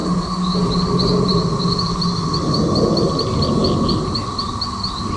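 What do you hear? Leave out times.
Night-time nature ambience.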